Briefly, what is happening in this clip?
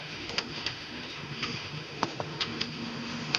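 Badminton rackets striking a shuttlecock back and forth in a rally.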